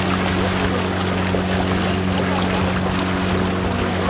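A boat's engine runs at a steady pitch, with wind and water noise over it.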